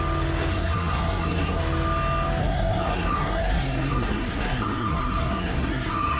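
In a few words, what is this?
forklift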